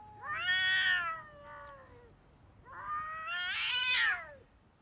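Domestic cats yowling aggressively in a face-off over food: two long, wavering yowls a little over half a second apart, the second the brightest.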